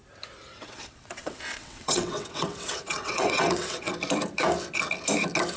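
Adjustable wrench turning a lathe's levelling bolt on its foot pad as the bed is levelled: irregular metallic scraping and clicking with a few short squeaks, starting about two seconds in.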